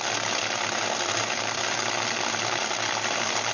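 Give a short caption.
Top Fuel dragsters' supercharged nitromethane V8 engines idling steadily at the starting line.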